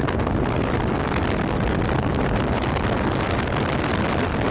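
Steady road and wind noise from a vehicle driving at highway speed, with a low rumble and wind buffeting the microphone.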